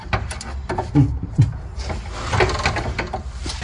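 A metal wrench clicking and scraping on a rust-seized brake line fitting in irregular small knocks, as the fitting refuses to come loose.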